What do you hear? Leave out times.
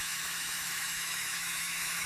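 Plasma cutting torch of a CNC cutting machine cutting through metal plate: a steady, loud hiss of the plasma arc and its gas jet.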